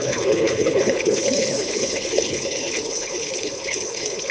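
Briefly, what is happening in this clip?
Scuba regulator breathing heard underwater.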